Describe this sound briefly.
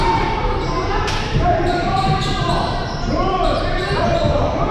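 Basketball game in a gym: a ball bouncing on the hardwood court amid continuous spectator and player chatter, echoing in the large hall.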